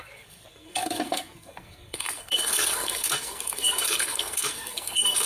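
Cast-iron hand pump being worked, water gushing from its spout into a metal bucket, with a clank and short squeaks from the handle about every half second. A single metallic clank comes about half a second in, before the water starts.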